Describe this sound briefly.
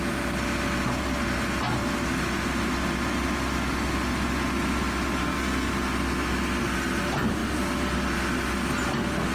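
Caterpillar 426 backhoe loader's diesel engine running steadily while the backhoe boom and bucket are worked, with a few sharp clunks.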